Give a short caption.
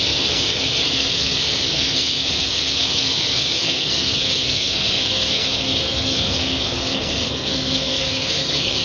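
A huge flock of birds calling all at once, a dense, steady, high-pitched chorus.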